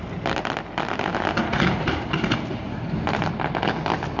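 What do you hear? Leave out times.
Fireworks going off in a rapid, continuous string of sharp pops and crackles.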